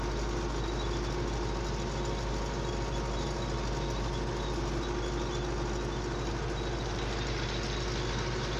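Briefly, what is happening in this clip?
MTZ-82 tractor's four-cylinder diesel engine running under load while pulling a combination seedbed cultivator, heard from inside the cab.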